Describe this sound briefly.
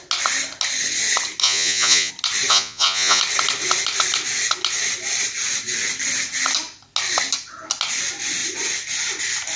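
Battery-powered toy mouse running over a stone countertop: its small motor whirs with a dense run of clicks and rattles, stopping briefly several times before starting again.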